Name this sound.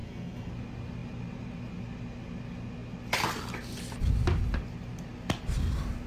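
glass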